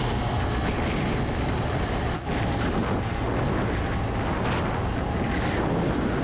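Motorcycle riding at speed: wind rushing over the microphone with the engine's steady running underneath, with one short dip in the noise about two seconds in.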